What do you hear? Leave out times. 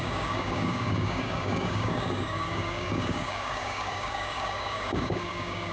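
Handheld electric mixer running steadily with a constant motor whine, its beaters creaming butter and sugar in a glass bowl.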